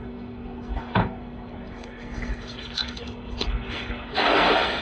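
Cab of a retro fifth-generation Hong Kong tram standing at a stop: a steady low hum, two sharp clicks about a second and three seconds in, then a loud hiss lasting under a second near the end.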